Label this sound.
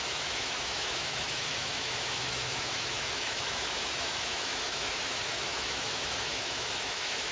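noise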